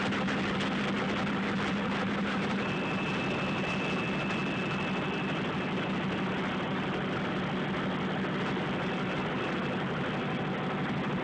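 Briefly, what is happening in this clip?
Rotary printing press running steadily at full speed, a loud continuous machine noise with a steady low hum underneath.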